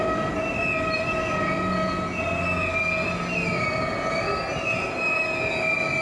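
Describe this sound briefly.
Wheels of a passing BNSF coal train's cars squealing on the rail: several high, wavering squeals over the rumble of rolling wheels.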